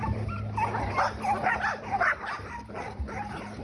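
Pit bull puppies yipping and whining in quick, overlapping short calls as they scuffle and bite at each other, a play-fight getting rough.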